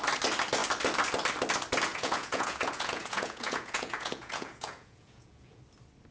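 A roomful of people applauding for about five seconds, then stopping abruptly.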